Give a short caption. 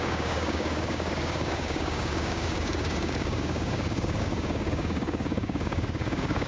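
UH-60 Black Hawk helicopter taxiing on the ground.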